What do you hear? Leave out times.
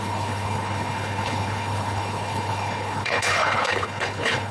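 An aluminium pot lid with a wooden knob is set down on a metal cooking pot.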